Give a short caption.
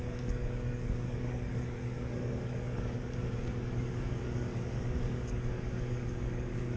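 Sailing yacht's engine running at a steady speed, an even drone with an unchanging pitch, over a background hiss.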